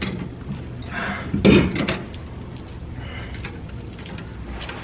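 Metal clinks and light taps of bolts and suspension parts being handled and fitted by hand, with one louder clunk a little under two seconds in.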